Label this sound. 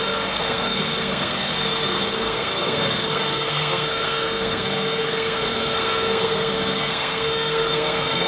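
electric motor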